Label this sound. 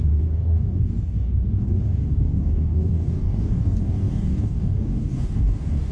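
car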